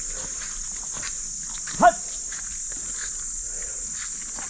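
A goat gives one short bleat about two seconds in, over a steady high-pitched drone of insects.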